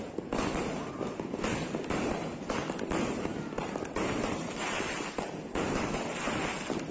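Aerial fireworks shells bursting in a continuous barrage: many overlapping bangs in quick succession with no break.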